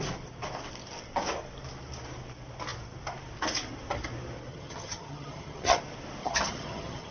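Footsteps scuffing and crunching on gritty, sand-covered rock steps, irregular, roughly one or two a second.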